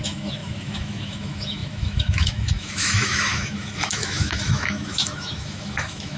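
Porcupines scuffling with quills raised: a rustling rattle of quills and several sharp clicks, with a brief high pitched call near the end.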